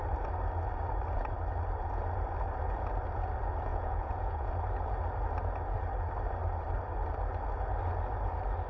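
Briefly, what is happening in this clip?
Wind rumble and road vibration from riding a bicycle, picked up by a handlebar-mounted GoPro Hero 4: a steady low rumble with hiss over it and a few brief clicks from bumps.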